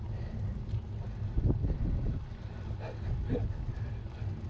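Wind buffeting the microphone of a camera riding on a moving road bike: a steady low rumble, with a few short, fainter sounds around the middle.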